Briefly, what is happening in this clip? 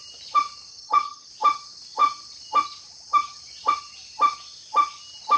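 White-breasted waterhen calling monotonously.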